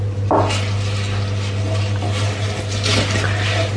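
Wooden spoons stirring crispy cereal coated in melted chocolate in glass bowls, a soft scraping and crunching, with a single sharp knock about half a second in. A steady low hum runs underneath.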